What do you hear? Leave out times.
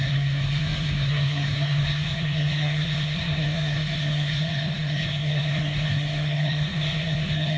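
Motorcycle engine running steadily at cruising speed, a constant drone under a rush of wind and road noise.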